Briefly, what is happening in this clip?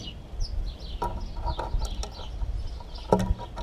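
House sparrows feeding from a dish of seeds: irregular sharp pecking taps and clicks against the dish and the seeds, mixed with short high chirps.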